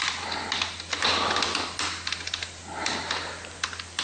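Typing on a computer keyboard: a run of quiet, irregular key clicks, densest in the first two seconds and then sparser.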